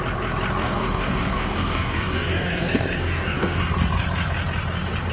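2004 Ford Excursion's 6.0-litre Power Stroke diesel V8 idling steadily, a low even hum, with a single light click about two and a half seconds in.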